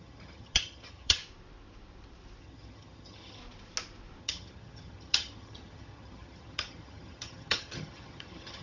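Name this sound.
laptop bezel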